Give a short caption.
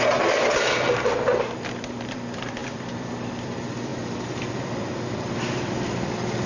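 Running packaging-line machinery (bucket elevator, combination weigh scale and band sealer) with a steady hum and several steady tones.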